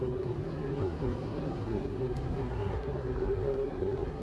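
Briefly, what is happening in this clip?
Porsche 911 GT3's flat-six engine under hard acceleration, heard from inside the cabin. Its note climbs steadily through the gears, with three upshifts, each a sudden drop in pitch.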